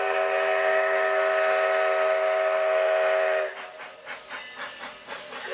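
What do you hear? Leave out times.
Steam whistle of a 2-8-0 steam locomotive blowing the grade crossing signal.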